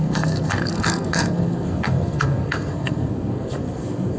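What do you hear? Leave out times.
Irregular sharp clicks and knocks of hard plastic being handled.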